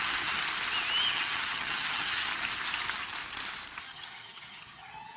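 Studio audience applauding, with a brief rising-and-falling whistle about a second in; the applause dies away over the last couple of seconds.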